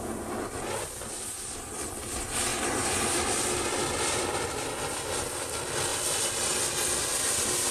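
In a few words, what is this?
firework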